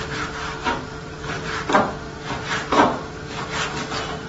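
Knife cutting smoked herring into pieces on a cutting board: several short knocks about a second apart, with softer taps between.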